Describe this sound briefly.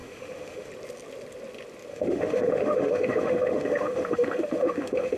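Scuba diver's exhaled bubbles gurgling out of a regulator, heard underwater through a camera housing.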